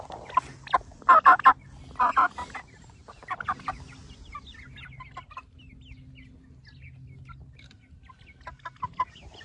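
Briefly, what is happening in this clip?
Young broiler chickens calling in repeated short bursts of rapid notes, in clusters with quieter gaps between them.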